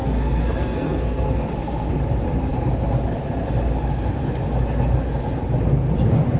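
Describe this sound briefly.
Taipei Metro C381 steel-wheel metro train running between stations, heard from inside a crowded car: a steady running rumble of wheels on rail with no breaks or changes.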